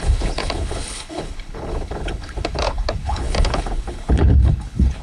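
Scattered light clicks and taps of fishing gear being handled on a boat deck, with a brief low thud about four and a half seconds in.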